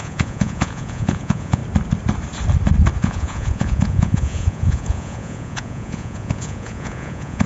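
Hand pressing and patting potting soil down around the sides of a black plastic plant pot to compact it: a quick scatter of small taps and crunches with a few dull thumps about two and a half seconds in, thinning out over the last few seconds.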